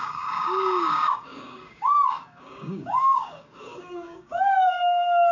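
A woman's high-pitched cries of pain as a black peel-off face mask is pulled from her skin: a held cry, two short yelps, then a long wailing cry near the end.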